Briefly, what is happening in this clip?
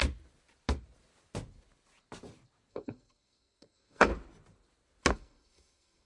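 Footsteps on a wooden floor.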